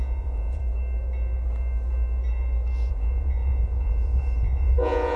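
Distant Canadian Pacific diesel locomotive sounding its air horn as it approaches: faint horn notes come and go, then a short, loud blast near the end. A steady low rumble lies under it all.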